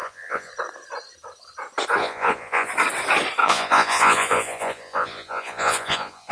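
A dog panting in quick, rhythmic breaths, fainter at first and stronger after about two seconds.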